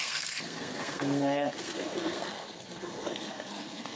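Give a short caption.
Water pouring and splashing as paving and a drain gully are washed down with soapy water, heard in several separate stretches that start and stop abruptly.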